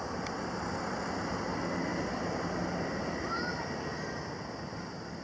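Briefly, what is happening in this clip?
Steady rushing outdoor background noise.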